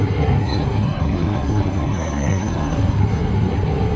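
Cummins ISL9 inline-six diesel of a NABI 40-SFW transit bus, heard from on board, running with a steady low rumble. A faint high-pitched whine drifts slightly upward from about half a second in until near the end.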